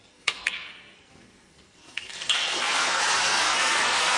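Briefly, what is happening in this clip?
A sharp click of the cue striking a snooker ball.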